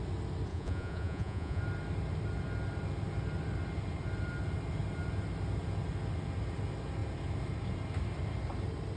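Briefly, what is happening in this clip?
Komatsu PC490HRD-11 high-reach demolition excavator's diesel engine running with a steady low drone, under hydraulic load as the arm picks up a demolition shear on its quick coupler.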